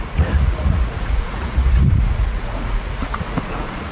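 Steady rushing noise of river water and wind on the microphone, with a few dull low thumps near the start and once about two seconds in.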